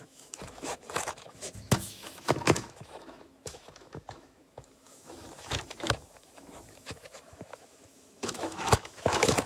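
Irregular clicks, knocks and rustling from a phone being handled and turned about close to its microphone, growing busier in the last few seconds.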